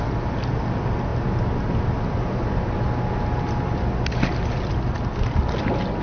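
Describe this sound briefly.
Steady rush of river water below a dam, with a steady hum running underneath.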